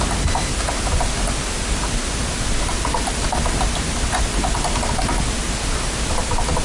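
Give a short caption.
Computer keyboard typing: faint key clicks in short, uneven runs as a phone number and an email address are typed in, over a steady low hum.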